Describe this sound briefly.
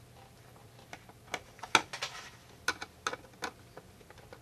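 Irregular small clicks and taps of a screwdriver against the Holmes space heater's hard plastic housing while its two halves are worked together and the screw holes lined up.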